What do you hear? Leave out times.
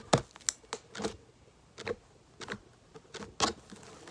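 Hands squeezing, folding and stretching a large lump of stretchy slime, making irregular sticky pops and clicks as it clings and pulls off the fingers.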